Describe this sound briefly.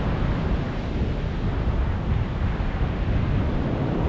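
Ocean surf breaking into a rocky canyon: a continuous wash of breaking waves and churning water that swells and eases without pause.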